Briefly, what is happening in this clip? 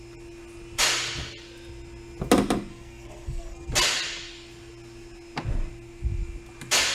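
Plastic cowl trim panel and its rubber seal being pulled loose from a car's engine bay.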